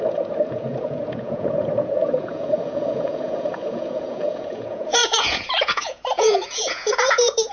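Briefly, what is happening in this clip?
A steady underwater water rush with faint gurgling.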